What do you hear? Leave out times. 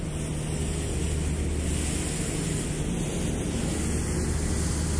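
Outdoor ambience.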